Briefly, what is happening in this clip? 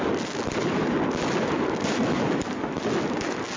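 Maxsem GWM6122 'Star Wars' 120-shot 30 mm firework cake firing in rapid succession.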